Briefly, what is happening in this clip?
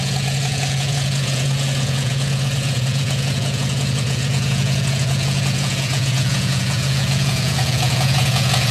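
Bigfoot 17 monster truck's 572 cu in Ford Racing V8 idling steadily.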